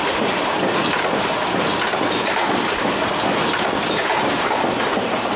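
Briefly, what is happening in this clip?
Paper-converting production machinery running: a steady, dense mechanical clatter of fine rapid clicks.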